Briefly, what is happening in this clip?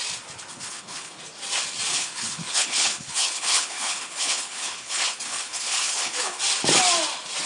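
Boys wrestling on a trampoline: irregular rustling, scuffing and thumping of bodies on the mat.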